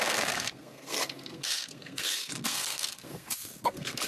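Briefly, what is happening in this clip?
Billiard balls rolling down a plastic rain-gutter marble run, with many sharp knocks and clacks between stretches of rushing noise.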